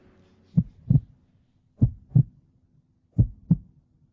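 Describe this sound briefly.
Heartbeat.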